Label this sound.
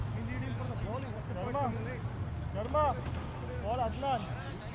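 wind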